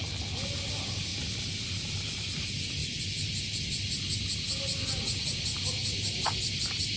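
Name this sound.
insects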